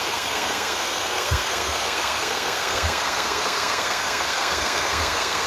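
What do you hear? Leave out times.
Steady rush of running stream water.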